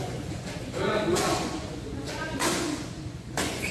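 Badminton rally in a large sports hall: a few sharp racket hits on the shuttlecock, about a second apart, over players' voices and calls.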